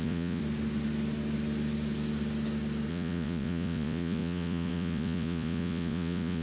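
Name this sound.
hum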